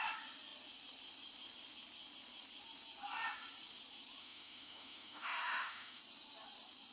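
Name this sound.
cicadas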